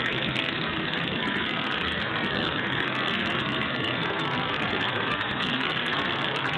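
Loud, steady engine noise that runs on without pauses or changes.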